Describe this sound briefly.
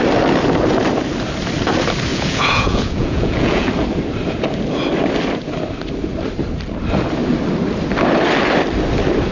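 Wind buffeting the microphone of a snowboarder's camera on a fast run, mixed with the board hissing and scraping through snow.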